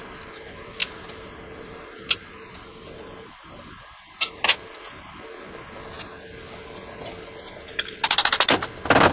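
Small metal parts and tools clinking on a workbench as screws are taken out of a belt pulley: scattered single clicks, then a quick run of about a dozen clicks near the end followed by another clatter.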